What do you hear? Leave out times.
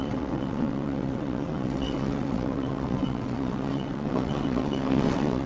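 Mitsubishi Fuso Aero Midi (KK-MK27HM) mid-size city bus driving between stops, heard from inside the cabin: a steady diesel engine and road noise.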